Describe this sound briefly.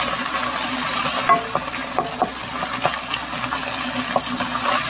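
Ground pork sizzling in a nonstick frying pan as it is stirred and broken up with a spatula, with scattered clicks and scrapes of the spatula against the pan.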